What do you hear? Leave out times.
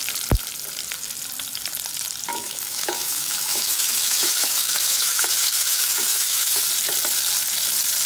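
Sliced shallots, curry leaves and green chillies sizzling in hot coconut oil in a kadai.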